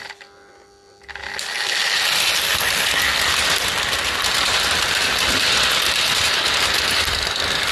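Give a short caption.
Vintage 1950s Märklin HO E 18 electric model locomotive and its coaches running on metal track.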